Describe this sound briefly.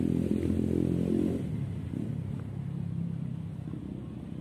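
Road traffic.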